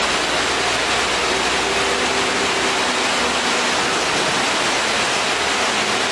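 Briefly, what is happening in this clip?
Steady rushing of the air-conditioning and road noise inside the lower deck of an Alexander Dennis Enviro400 double-decker bus, with a faint engine hum wavering underneath. The air-conditioning is fairly noisy.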